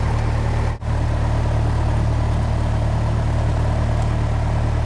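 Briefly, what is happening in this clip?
Piston engine and propeller of a four-seat single-engine light plane droning steadily, heard from inside the cabin.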